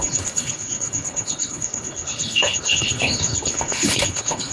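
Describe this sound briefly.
A cricket trilling steadily at a high pitch in a fast pulsing rhythm. Scattered soft scuffs and taps from cats moving against a wooden bench and concrete floor.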